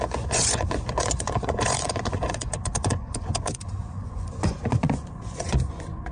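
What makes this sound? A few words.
ratchet wrench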